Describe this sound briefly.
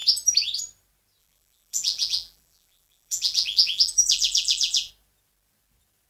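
European goldfinch singing: short phrases of rapid, high twittering notes repeated one after another with brief pauses between them, several phrases ending in a denser trill.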